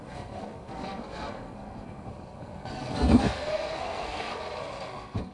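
Radio-controlled monster truck running on a dirt track, its motor whining and tyres scrabbling over the dirt. About three seconds in there is a loud thump as it hits a ramp, then the motor whine rises. A smaller thump comes near the end.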